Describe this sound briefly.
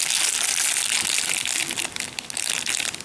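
Thin plastic packaging bags crinkling as they are handled and pulled out of a box.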